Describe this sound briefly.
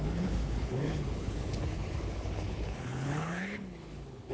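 Four-wheel-drive engine revving, its pitch climbing and falling several times.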